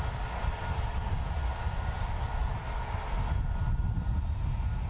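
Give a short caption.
Live-fire gunnery from M1 Abrams tanks: a loud, continuous rumble of gunfire and explosions.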